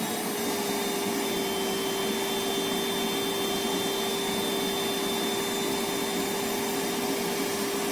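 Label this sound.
shop vac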